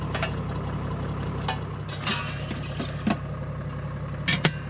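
4x4's engine idling steadily, with a handful of sharp clicks and knocks over it; the loudest two come close together near the end.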